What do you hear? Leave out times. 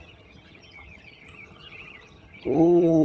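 Jungle ambience: a steady chatter of small bird chirps.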